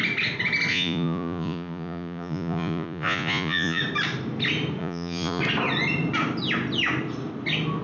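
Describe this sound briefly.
Javan myna (jalak kebo) singing a chattering run of short, varied notes.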